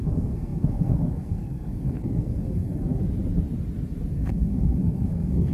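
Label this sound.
thunder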